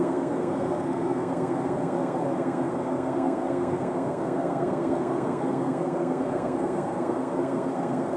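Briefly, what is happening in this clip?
Steady cabin noise inside a Delta Boeing 737-900ER in flight: the constant drone of its CFM56-7B turbofan engines and rushing airflow.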